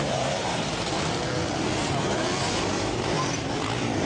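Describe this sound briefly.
Several off-road dirt bike engines revving unevenly at once, their pitches rising and falling and overlapping, as the bikes are worked over rocks.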